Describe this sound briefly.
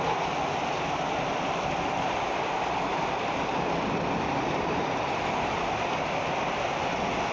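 Muddy storm runoff rushing over the ground and spilling in small falls over dry-stone walls: a steady splashing rush of water.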